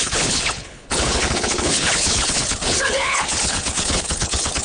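Sustained rapid automatic gunfire from an action-film soundtrack, firing in dense volleys. The firing drops out for a moment about half a second in, then resumes.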